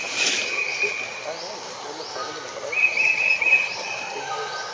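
Forest ambience with high-pitched wild calls: a steady whistled call held for about a second near the start, then a warbling call about three seconds in, with thin short chirps over a faint hiss.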